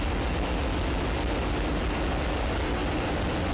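Loud, steady din of a ship's engine-room machinery running: a deep, unbroken rumble with a steady hum above it.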